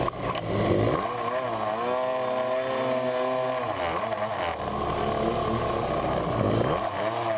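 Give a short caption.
Two-stroke engine of a tuned 70cc Puch Maxi racing moped running, its revs rising and falling as it rides slowly off the track into the pits.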